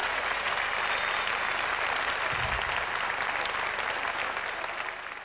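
Audience applauding, with a brief low thud nearly three seconds in; the applause fades and cuts off shortly before the end.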